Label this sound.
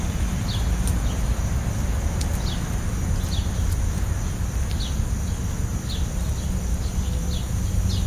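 sparrow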